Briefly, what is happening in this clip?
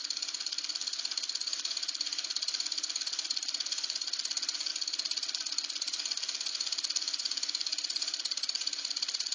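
Homemade two-cylinder solenoid engine running at speed: its two 12-volt long-stroke solenoids, pushrods and roller rockers drive a cast iron crank with a fast, even mechanical clatter.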